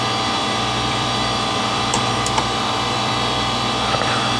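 Steady hum of a running desktop computer, with a few faint short clicks of computer input about two seconds in and again near the end.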